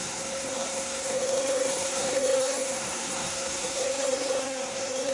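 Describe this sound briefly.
Steady high whine of a blower motor over rushing air, like a vacuum or air-moving machine, running without a break at an even level.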